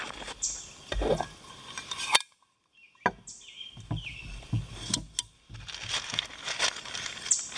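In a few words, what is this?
camping stove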